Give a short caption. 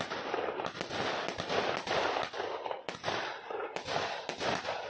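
Celtic Fireworks 'Time Lord' firework cake (126 shots, 20 and 25 mm tubes) firing a rapid, continuous string of shots that launch and burst, with a steady crackle between the bangs.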